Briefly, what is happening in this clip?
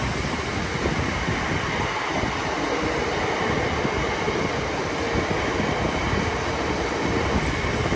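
Greater Anglia electric passenger train running through the station without stopping: a steady rush of wheels on rail and passing carriages, close by.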